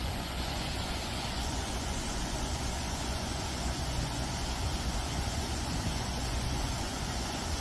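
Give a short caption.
Water falling over a wide, stepped rock-wall waterfall into a pool: a steady, unbroken rush.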